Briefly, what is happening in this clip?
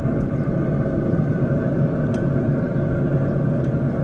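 Mojack Pitmaster Q3 pellet grill's blower fan running with a steady hum, with a few faint light clicks.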